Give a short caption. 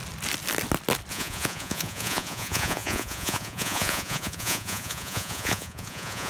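Plastic packaging being handled and pulled open.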